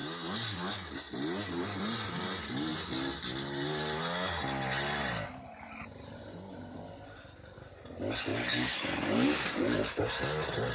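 Enduro motorcycle engine revving hard and unevenly as the bike claws up a steep muddy rut, the revs rising and falling. It eases off for a few seconds past the middle, then revs loudly again.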